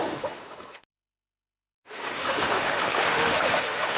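River water rushing and splashing around a wading guide and a landing net as a king salmon is netted. The sound fades out and drops to dead silence for about a second near the start, then the splashing comes back in.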